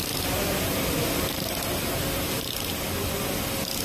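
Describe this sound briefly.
Ratchet wrench on a long socket extension clicking in several short bursts as it tightens a bolt in a diesel cylinder head beside the fuel injector, over a steady background hiss.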